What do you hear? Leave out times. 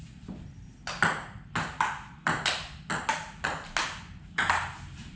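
Table-tennis rally.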